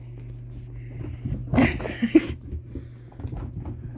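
A freshly bathed dog romping about on carpet, with a few short, noisy scuffling bursts about two seconds in. A steady low hum runs underneath.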